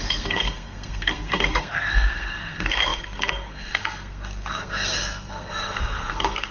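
Hands pulling apart and cracking the shell of a cooked Boston lobster: a busy run of crackling, clicking and scraping as shell pieces snap and knock against the plate.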